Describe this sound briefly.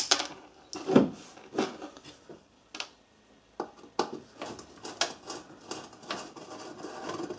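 Screwdriver work on a MIG welder's sheet-metal case: scattered clicks, taps and metallic knocks as screws and small hardware are undone and handled.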